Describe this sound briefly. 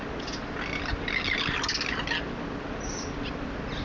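African grey parrots squawking and chirping.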